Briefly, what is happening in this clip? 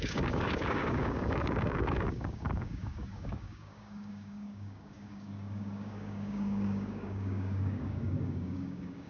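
Wind buffeting a phone's microphone, with road traffic passing.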